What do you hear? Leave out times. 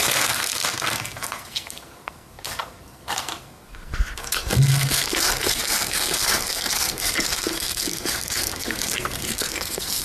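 Thin white paper wrapping being crumpled and torn by hand, in bursts of crinkling with short pauses between.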